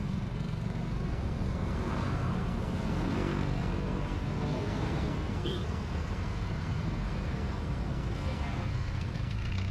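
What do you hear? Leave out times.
The riding motorcycle's engine rising in pitch several times as it pulls away and speeds up in slow city traffic, over a steady low rumble and the noise of surrounding vehicles.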